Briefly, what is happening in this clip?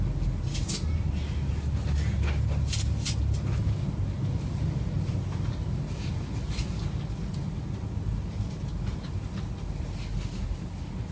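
Shanghai Transrapid maglev train heard from inside the carriage as it slows into the station: a low hum that slowly falls in pitch.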